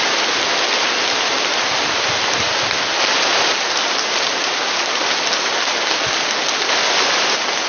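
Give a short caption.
Steady rain falling on foliage, an even hiss dotted with small drop ticks.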